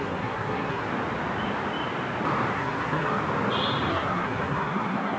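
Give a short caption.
Steady roar of distant road traffic, with a few faint high chirps.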